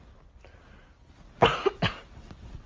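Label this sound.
cough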